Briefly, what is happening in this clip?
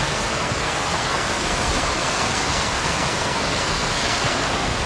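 A steady, even rushing noise that holds at one level throughout, with no distinct events in it.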